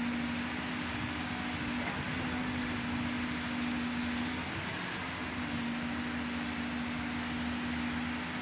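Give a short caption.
Doosan DX225 tracked excavator's diesel engine running under load as it digs into an earth bank. A steady droning tone breaks off briefly and comes back several times.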